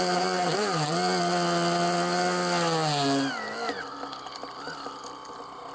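Small inflatable boat's outboard motor running at steady revs, dipping briefly about a second in, then throttled back about three and a half seconds in, its pitch and loudness dropping to a quieter run.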